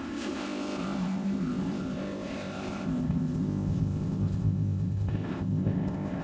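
Subaru Impreza rally car's 2.0-litre turbocharged flat-four engine running hard at racing speed, picked up by a microphone in the front grille. The engine note holds high for about three seconds, then drops and wavers lower, and climbs again near the end.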